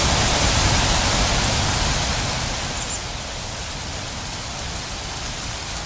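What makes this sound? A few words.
rushing noise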